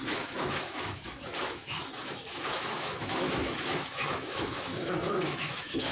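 Two small dogs play-fighting on a bed: scuffling paws and rustling of a plastic bag and bedding, with a few short dog vocal sounds, loudest near the end.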